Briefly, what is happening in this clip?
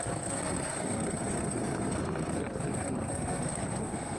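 Crawler bulldozer's diesel engine running steadily as the machine crawls over loose dirt.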